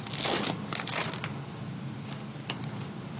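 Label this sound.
pack wrapper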